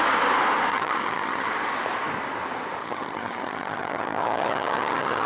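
Road traffic passing close by, mostly tyre noise with some engine hum. One car goes by at the start and another swells past about four and a half seconds in.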